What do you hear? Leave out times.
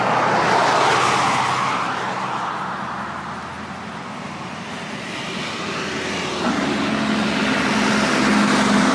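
Road traffic going by: several cars and trucks swell and fade in turn.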